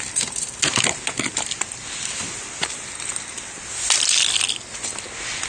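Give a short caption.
Sheets of glaze ice from freezing rain cracking and breaking.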